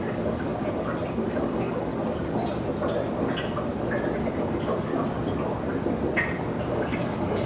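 Brown's gas (oxyhydrogen) torch flame burning on silver metal: a steady low rush with small irregular ticks scattered throughout.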